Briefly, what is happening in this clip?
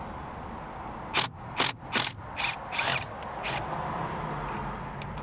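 Cordless power driver with a security Torx bit working a Loctite-stiff airbag screw out of a steering wheel.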